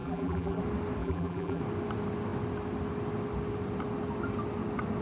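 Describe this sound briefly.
Cabin noise inside an Airbus A220-300 taxiing after landing: a steady rush and hum from its Pratt & Whitney PW1500G geared turbofans at taxi power and the cabin air system.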